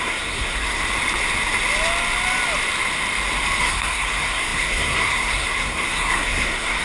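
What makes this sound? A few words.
river rapids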